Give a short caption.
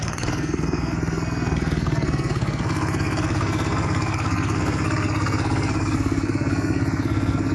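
Yanmar TF150 single-cylinder diesel engine on a two-wheel walking tractor, running steadily as it pulls the machine through sand.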